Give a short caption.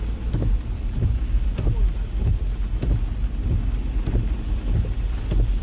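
Heavy rain hitting a car's roof and windscreen, heard from inside the cabin as a dense, continuous patter of drops over a steady low rumble.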